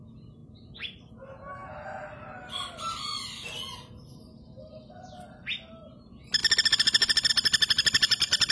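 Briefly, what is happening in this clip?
Female common flameback woodpecker giving its loud, fast, even rattling trill.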